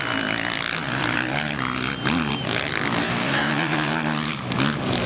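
Motocross motorcycle engines revving on the track, their pitch rising and falling over and over as the riders work the throttle through the jumps.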